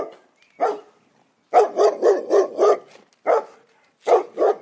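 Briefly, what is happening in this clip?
A dog barking in three quick runs of four or five barks, with a single bark between the runs.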